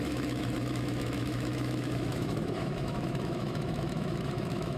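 Mercury Racing 1100 twin-turbocharged 9-litre V8 racing engine running with a steady, even drone.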